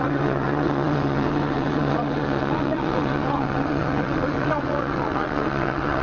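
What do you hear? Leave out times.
Helicopter circling overhead: a steady, loud drone with a constant low hum that runs through without a break, over indistinct voices.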